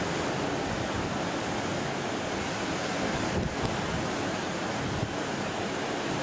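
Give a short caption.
Caribbean Sea surf breaking and washing onto the shore: a steady rushing of large breakers and foam.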